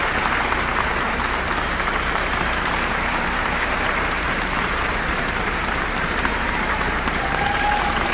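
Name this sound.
applause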